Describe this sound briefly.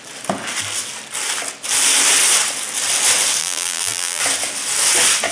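Cardboard box being opened and handled, with short scraping and tapping noises.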